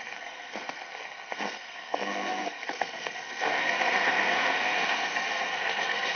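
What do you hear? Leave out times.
VEF Spidola 230-1 radio receiver being tuned between stations: hiss and static that shift as the dial moves.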